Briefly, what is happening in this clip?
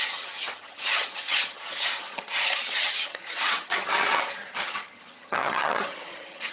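Scrabbling and clicking of a puppy's and a ferret's claws on a tiled floor as they play, in short irregular spurts.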